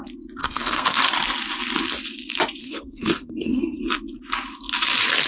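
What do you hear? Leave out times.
Flaky, crisp croissant pastry crackling and crunching as it is torn apart and bitten, with close-miked chewing and small crumb crackles in between. The loud crackling comes in four or five bursts, over a faint steady low hum.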